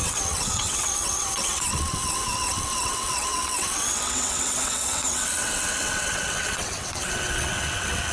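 Small electric motor whining as it spins a toy drilling rig's bolt auger into sand. The whine wavers in pitch, steps higher about three and a half seconds in and again a little later, and breaks briefly near the end.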